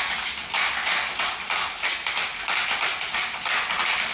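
Black pepper being ground over a soup pot with a hand-twisted pepper mill: a steady run of gritty crunches, about four or five twists a second.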